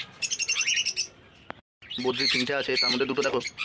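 Flock of caged budgerigars chirping and chattering in quick, high calls. The sound cuts out completely for a moment a little before halfway, then the chatter comes back denser.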